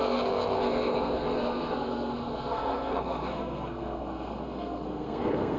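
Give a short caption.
NASCAR Truck Series race trucks' V8 engines running at caution pace as the field files past.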